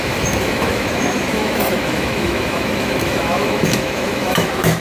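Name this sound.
workshop noise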